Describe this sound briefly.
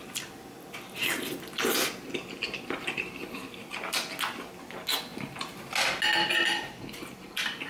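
Eating sounds from soup dumpling and broth: short wet slurps and chewing, with a metal spoon clinking and scraping on a ceramic plate.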